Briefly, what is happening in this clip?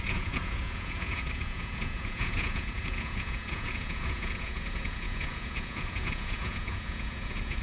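Suzuki V-Strom's V-twin engine running at a steady cruising speed, with wind rushing over the microphone.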